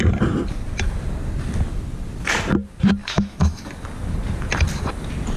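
Footsteps crunching and knocking over rubble and broken plaster on a concrete floor, with a quick run of four heavier thuds near the middle.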